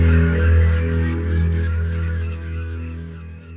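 A flock of birds calling, many short overlapping cries, over a low steady held tone. The whole sound fades out steadily.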